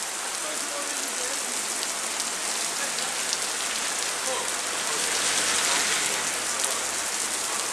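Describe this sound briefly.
Downpour of heavy rain falling on a street, a steady dense hiss of drops on the wet pavement that grows a little heavier.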